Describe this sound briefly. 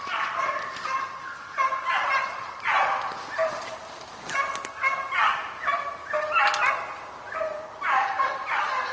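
A pack of deer hounds baying on a running deer: short, rapid yelps in overlapping clusters that come and go.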